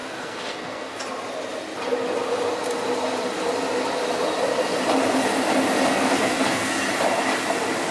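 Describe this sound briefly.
A JR EF65 electric locomotive hauling a rake of yellow Seibu electric railcars past the station. The steel wheels click over the rail joints, the clicks coming thicker and more regular as the cars roll by.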